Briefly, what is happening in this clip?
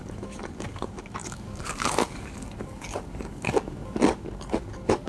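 Crispy breaded fried chicken being bitten and chewed close to the microphone.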